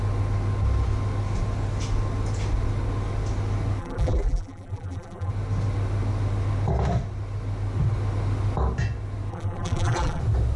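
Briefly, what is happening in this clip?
Kitchen handling noises: a metal pot, its lid and a steamer insert knocking and clattering a dozen times, with a light metallic tinkle in between. A steady low hum runs underneath.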